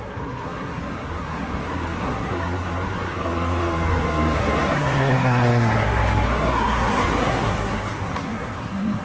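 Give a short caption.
A motor vehicle driving past on the street.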